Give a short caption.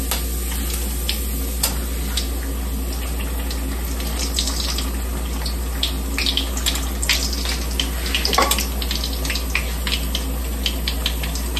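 Milkfish frying in hot oil in a wok: a steady sizzle with scattered small crackles and pops, and a few sharper clicks of a metal spatula against the pan.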